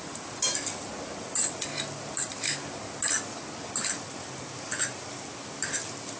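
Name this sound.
cutlery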